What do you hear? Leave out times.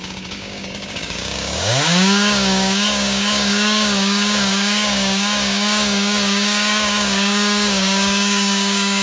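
Stihl chainsaw cutting up an ice-covered fallen branch.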